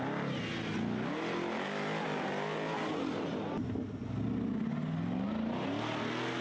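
Off-road buggy's engine revving hard under load as it climbs a steep dirt hill. The revs rise and fall several times, with a short drop about three and a half seconds in before it picks up again.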